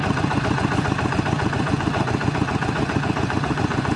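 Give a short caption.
Single-cylinder diesel engine of a two-wheel walking tractor (power tiller) running with a rapid, even firing beat.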